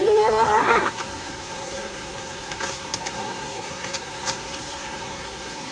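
A chicken gives a single call of about a second near the start, a little rising in pitch, followed by a few faint clicks.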